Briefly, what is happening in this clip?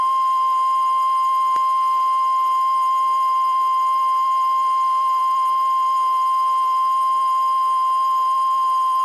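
NOAA Weather Radio 1050 Hz warning alarm tone sent as the weekly test of the alarm.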